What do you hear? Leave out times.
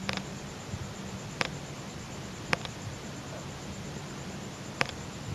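Small plastic and pearl beads clicking together as the thread crossed through them is pulled tight and the beadwork is handled: about five sharp little clicks, irregularly spaced, over a faint steady hiss.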